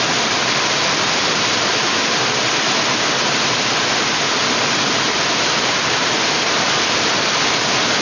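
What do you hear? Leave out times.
Waterfall and a rocky stream rushing steadily, water pouring and cascading over boulders as one even hiss that does not change.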